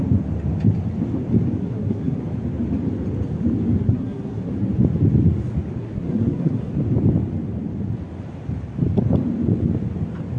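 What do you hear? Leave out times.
Wind buffeting the microphone in uneven gusts, a low rumble that rises and falls.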